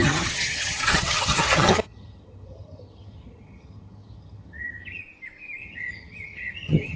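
Water sloshing and splashing in a metal pot as a whole chicken is washed by hand in turmeric water, loud for about two seconds and then cutting off suddenly. Small birds chirp in the quieter stretch that follows.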